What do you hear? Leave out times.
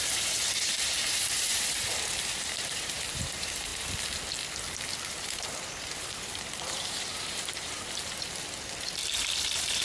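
A whole masala-coated fish sizzling and crackling in hot oil in a clay pan.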